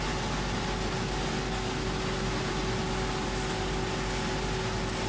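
Steady fan-like machine hum with a constant low tone, unchanging throughout.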